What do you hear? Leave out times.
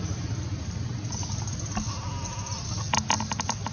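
A motor engine running with a steady low hum that slowly fades.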